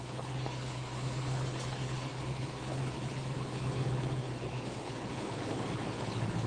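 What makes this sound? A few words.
vehicle engine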